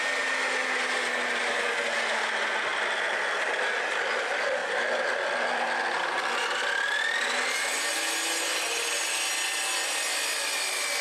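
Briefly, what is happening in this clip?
Cut-off saw with a diamond blade grinding through a block of stone, a continuous harsh grinding with a high whine that sags and rises in pitch several times as the blade is worked through the cut.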